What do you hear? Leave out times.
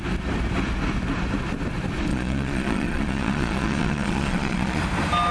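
Freight cars of a mixed freight train rolling past: a steady rumble of wheels on rail.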